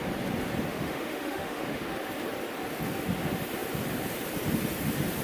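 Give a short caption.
Wind gusting over the microphone of a camera carried on a mountain bike riding at race speed, with the bike's rolling noise underneath.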